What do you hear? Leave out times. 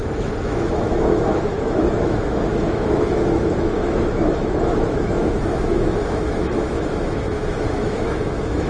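Elevated metro train running, heard from inside the carriage.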